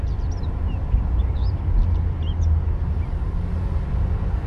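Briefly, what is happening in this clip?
Small birds chirping in quick, scattered calls over a steady low rumble.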